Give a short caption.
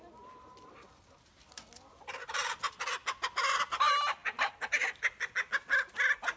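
A flock of free-range chickens clucking.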